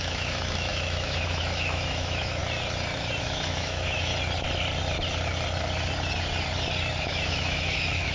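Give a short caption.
Evening chorus of calling insects and frogs, a dense, continuous mass of high chirps and trills, over a steady low hum.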